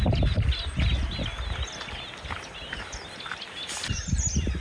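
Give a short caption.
Small birds chirping in the scrub.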